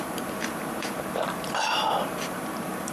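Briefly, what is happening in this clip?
Close-miked eating sounds.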